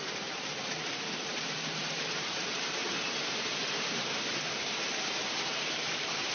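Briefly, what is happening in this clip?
N-scale model freight train running along the track: a dense, rain-like crackling hiss from the small wheels on the rails, with a faint motor hum.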